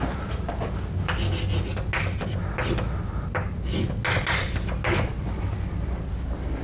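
Chalk writing on a blackboard: a string of short sharp taps and scratches, the loudest three close together about four to five seconds in.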